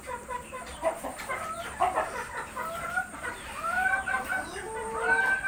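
Chickens clucking and calling softly: many short notes that rise and fall, a little louder in the second half.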